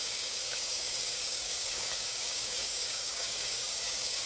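Kitchen faucet running in a steady stream into a bowl of chopped cabbage while hands rinse and turn the leaves.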